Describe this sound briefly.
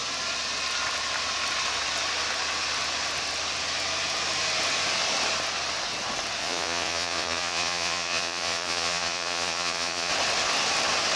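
Outside microphone on the front of a 1992 Chevy Suburban.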